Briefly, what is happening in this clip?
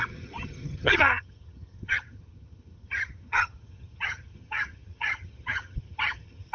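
A young podenco hound giving tongue on a rabbit's scent trail.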